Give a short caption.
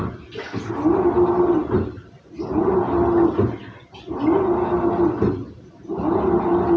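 Samsung washing machine in its wash cycle.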